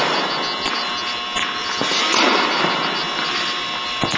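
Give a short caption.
A tennis ball being hit back and forth with racquets.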